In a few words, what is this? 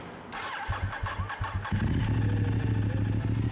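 motorcycle engine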